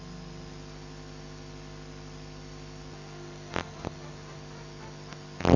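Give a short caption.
Steady electrical hum and hiss from a sound system.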